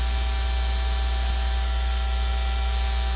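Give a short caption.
Steady low electrical hum with a faint buzz, hiss and a thin high whine; no footfalls, voices or other events stand out.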